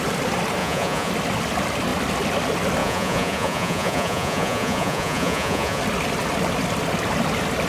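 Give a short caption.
Gentle forest stream flowing, a steady rush of water with fine trickling and gurgling, unchanging throughout.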